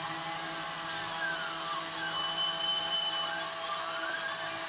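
CNC 3040 desktop router milling aluminium plate: a steady high spindle whine with the end mill cutting, while the stepper motors' tones glide up and down in pitch as the axes trace a curve.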